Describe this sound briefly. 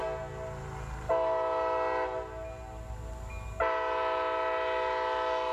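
CSX diesel locomotive's air horn sounding at a grade crossing in four blasts.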